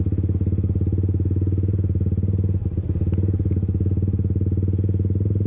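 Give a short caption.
Exhaust note of a Yamaha MT-15's single-cylinder four-stroke engine through an aftermarket Akrapovic exhaust, running at steady revs while the bike rides along. The note is low and steady, with a few brief dips.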